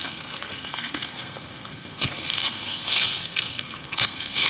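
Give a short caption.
A long-handled digging tool working into dry soil and leaf litter to dig out a burrow.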